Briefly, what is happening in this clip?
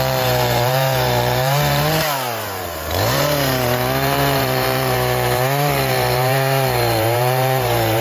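Echo CS-4510 two-stroke chainsaw cutting through a log. The engine holds at full throttle through each cut and drops back to a lower speed between cuts several times.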